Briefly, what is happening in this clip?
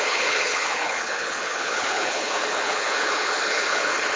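Handheld hair dryer running steadily, a rushing blow of air with a faint steady high whine, as it blows wet acrylic paint puddles across a canvas. The level rises and dips a little as the dryer is moved.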